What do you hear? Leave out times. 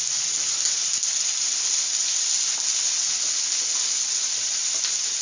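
Tomatoes, peppers and mushrooms sizzling steadily on a hot electric plancha griddle, with a few light clicks.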